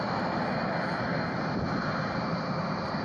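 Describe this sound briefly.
B-1B Lancer bombers' four General Electric F101 afterburning turbofans running steadily at taxi power, a broad jet rumble with a high turbine whine on top.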